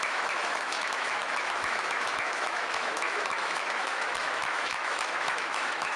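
Audience applauding steadily, with many sharp individual claps standing out.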